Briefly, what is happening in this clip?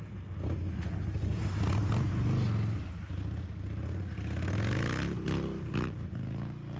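Harley-Davidson Dyna Street Bob's V-twin engine revving up and down as the studded-tyre bike spins donuts on lake ice.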